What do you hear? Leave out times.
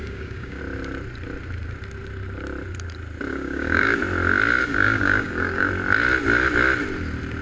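ATV engine running under throttle.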